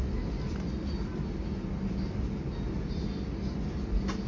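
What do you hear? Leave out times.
Cabin noise of a jet airliner rolling along the runway after landing: a steady low rumble of engines and wheels.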